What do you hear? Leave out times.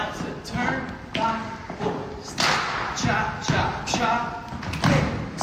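Voices talking over repeated thuds of dancers' feet stomping and landing on a wooden dance floor in a large, echoing hall.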